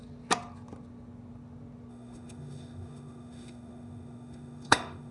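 Two sharp metal clicks about four seconds apart, the second louder, from needle-nose pliers with ground-down tips working at a large snap ring in a C5 Corvette torque tube housing, with a few faint ticks between. A steady low hum lies underneath.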